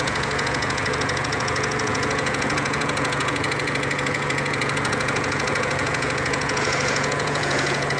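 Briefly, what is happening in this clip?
Homemade pulse motor running: a magnet-fitted fidget-spinner rotor spins fast while a homemade mechanical reed switch clicks rapidly as it pulses the coil, making a steady, fast clicking buzz over a low hum.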